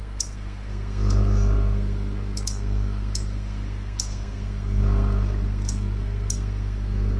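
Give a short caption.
Scattered short clicks of a computer mouse and keyboard, about fifteen in all, over a steady low hum that swells a few times.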